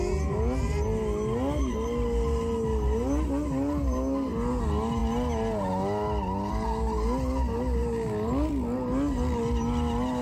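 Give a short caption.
Kawasaki sport bike engine revved hard and held high through a burnout, its pitch rising and falling over and over as the rear tyre spins and squeals.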